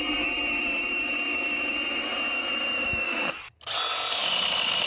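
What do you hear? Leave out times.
Litheli U20 cordless 20-volt mini chainsaw running with a steady high whine.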